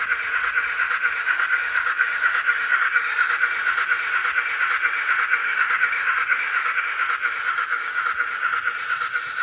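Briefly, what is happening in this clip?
Sound-fitted N gauge model of a BR Standard Class 5 steam locomotive running, its onboard speaker playing a continuous steam exhaust beat, thin and without bass.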